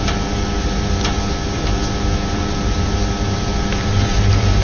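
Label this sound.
electrical hum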